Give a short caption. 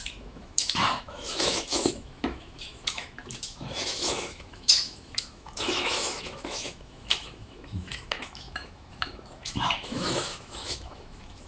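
A person eating noodles from a bowl with chopsticks: repeated slurps and chewing in irregular bursts.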